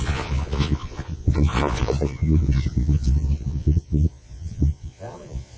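Water splashing and sloshing against a wooden canoe as a hooked tambaqui is fought on a pole line, with irregular low knocks and rumble; a sharper splash comes about a second in. A short voiced grunt is heard near the end.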